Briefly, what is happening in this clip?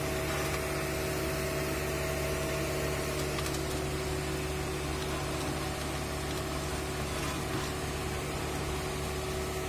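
Hamm HD99 tandem roller's diesel engine running at a steady speed, a constant drone with no revving.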